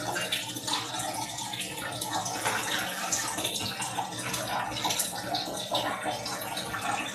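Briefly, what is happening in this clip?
Water splashing at a kitchen sink during washing up, with scattered clinks and knocks of kitchenware against the sink and a plastic cutting board.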